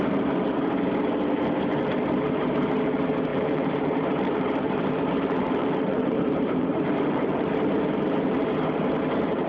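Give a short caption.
Engine of a heavy grain-hauling farm vehicle running steadily and loudly at an even speed, with a constant low drone.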